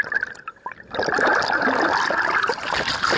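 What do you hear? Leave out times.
Sea water sloshing and bubbling around an underwater camera just below the surface.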